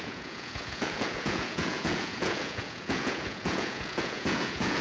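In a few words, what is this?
fireworks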